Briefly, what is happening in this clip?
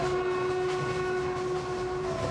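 Passenger train running at speed, heard from an open carriage door: a steady noise of wheels on the track.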